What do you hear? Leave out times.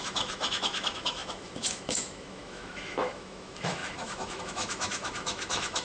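A coin scratching the coating off a paper scratch-off lottery ticket in quick, rapid back-and-forth strokes.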